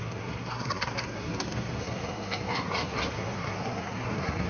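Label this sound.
goose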